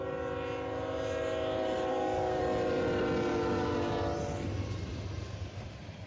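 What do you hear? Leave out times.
CSX freight locomotive's air horn sounding a multi-tone chord: a short blast.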